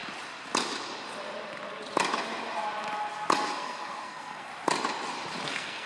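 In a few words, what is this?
tennis racket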